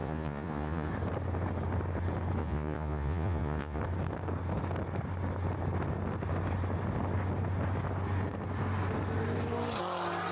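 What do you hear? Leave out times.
Two V8 performance cars, a BMW M5 Competition and a Ford GT500, in a full-throttle street race.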